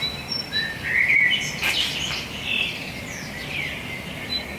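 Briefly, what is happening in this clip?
Songbirds singing.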